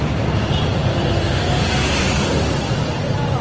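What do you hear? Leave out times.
Steady engine and road noise of a motor vehicle moving through traffic.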